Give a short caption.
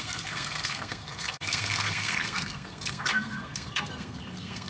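Water pouring and splashing over cubed aloe vera gel in a perforated steel colander as hands rinse the cubes, with a few sharp splashes.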